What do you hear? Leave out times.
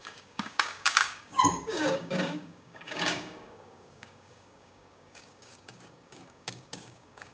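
Wood stove door latch worked and the steel door swung open.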